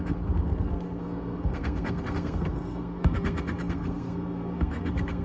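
Coin scraping the scratch-off coating of a paper lottery ticket, in quick runs of short strokes with brief pauses between them.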